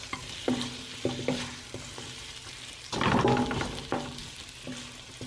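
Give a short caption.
Shell-on shrimp sizzling in oil in a nonstick wok while a wooden spatula stirs and scrapes them against the pan in short strokes.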